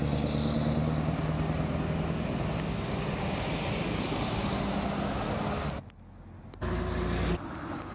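A vehicle engine running steadily and slowly fading as the vehicle drives away. About five and a half seconds in it drops out, and the microphone picks up a brief low rumble of handling noise and a run of sharp clicks and knocks as the camera is moved about.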